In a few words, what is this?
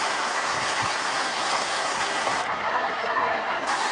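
flowing water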